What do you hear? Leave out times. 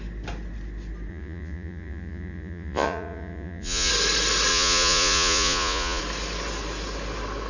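Water poured into a hot roux in a stainless steel stockpot: a clink of the glass measuring cup against the pot.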